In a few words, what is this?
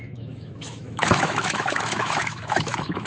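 mud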